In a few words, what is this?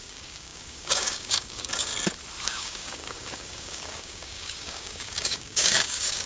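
rustling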